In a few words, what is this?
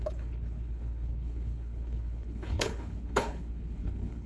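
water tap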